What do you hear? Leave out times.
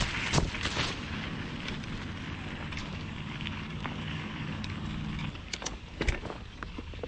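Mountain bike riding on a dirt trail, heard from on the bike: steady tyre rumble and wind noise with frequent rattles and knocks as the bike goes over bumps.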